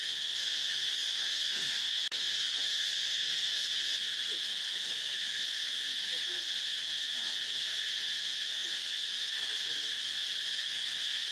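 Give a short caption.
Steady insect chorus: an unbroken, even high-pitched drone that neither rises nor falls.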